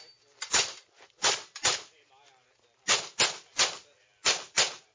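Handgun fired in quick pairs and triples, about a dozen very loud shots, with breaks of about a second between strings.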